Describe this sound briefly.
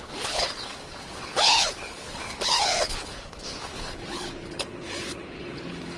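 Nylon sleeping bag being handled and zipped: fabric rustling.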